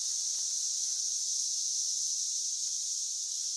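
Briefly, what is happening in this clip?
Dense chorus of 13-year periodical cicadas (Brood XIX) singing in the trees: a loud, unbroken, high-pitched drone that holds steady throughout.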